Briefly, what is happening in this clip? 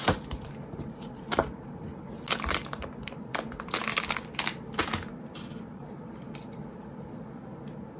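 Plastic packaging and a plastic clear file being handled.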